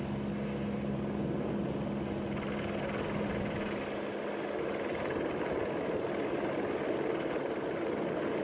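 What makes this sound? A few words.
engine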